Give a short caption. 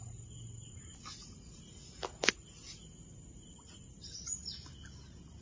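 Pond-side outdoor ambience.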